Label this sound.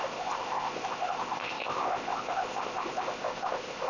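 guinea pig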